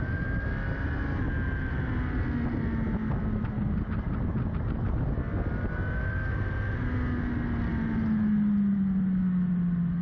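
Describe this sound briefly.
Motorcycle engine running while riding, its pitch falling and climbing again with throttle and speed through the bends, over a steady rush of wind noise.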